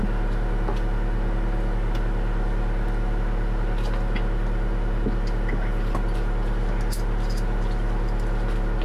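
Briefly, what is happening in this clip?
A steady low hum, with scattered small clicks and knocks from hand tools and fittings on the plumbing under a kitchen sink.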